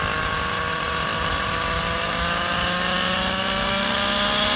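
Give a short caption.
Radio-controlled model helicopter's nitro engine running on the ground and spooling up the rotor.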